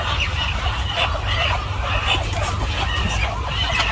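A flock of poultry calling, many short overlapping calls throughout, over a steady low rumble.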